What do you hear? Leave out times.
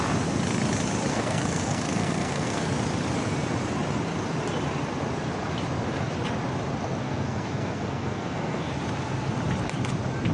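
Steady outdoor city noise, mostly a continuous rumble of road traffic.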